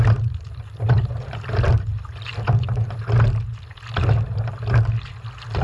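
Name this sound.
rhythmic strokes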